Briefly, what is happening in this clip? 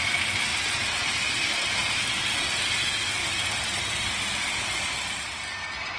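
Model diesel locomotive and freight train running along the track, a steady motor-and-engine hum with wheel noise on the rails.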